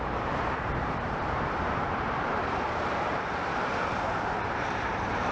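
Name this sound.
siren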